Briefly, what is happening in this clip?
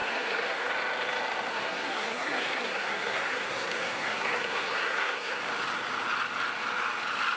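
Eurocopter EC135 twin-turbine helicopter running at close range as it lifts off and hovers low: a loud, steady turbine whine mixed with main and tail rotor noise.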